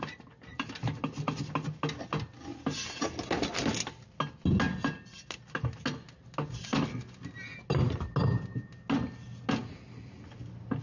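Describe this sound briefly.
Steel driveshaft half being handled and fitted into the transmission, with scattered metal-on-metal clinks, knocks and scrapes against the car's underside.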